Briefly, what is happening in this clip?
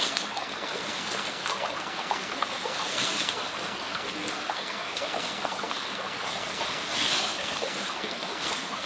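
Small forest stream running steadily.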